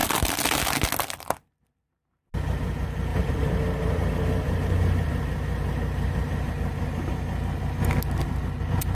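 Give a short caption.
A car tyre rolls over and crushes plastic objects. First comes a series of sharp plastic cracks and snaps.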